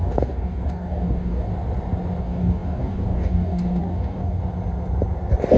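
Steady engine and road drone heard inside a moving vehicle's cab at highway speed, with a constant low hum. Near the end a louder, rougher noise comes in on the microphone.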